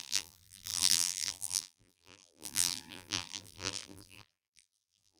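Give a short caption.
Close-miked biting and chewing of sauce-coated fried chicken drumsticks: irregular crunches, mouthful after mouthful, with short pauses between bites.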